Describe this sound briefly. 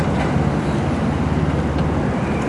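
JR West 323 series electric train passing close by, its wheels running over the rails with a steady whine riding on top.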